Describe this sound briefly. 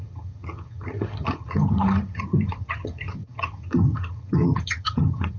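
A person chewing and biting takeout Chinese food close to the microphone, with crunching.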